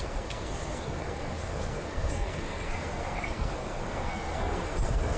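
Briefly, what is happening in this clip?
Outdoor woodland ambience: wind rumbling on the microphone, with a few faint high chirps and trills and some light clicks and rustles.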